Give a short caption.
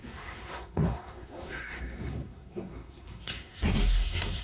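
Paper rustling and crinkling as a strip of origami paper is folded by hand and its crease smoothed flat against a table.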